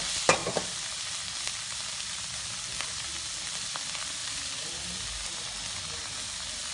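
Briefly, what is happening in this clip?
Sliced beef dropped into hot oil in a wok, starting a loud, steady sizzle all at once. A spatula stirs and scrapes it around the wok.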